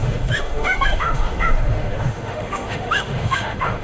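Dogs barking: several short, high yips in two clusters, one in the first second and a half and another after about three seconds. Crowd chatter runs underneath.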